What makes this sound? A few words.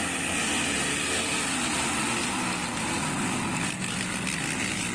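ATV engine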